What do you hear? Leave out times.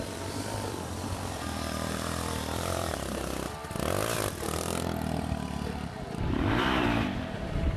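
Off-road dirt bike engines running and revving.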